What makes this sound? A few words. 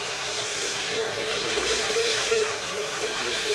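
jet airliner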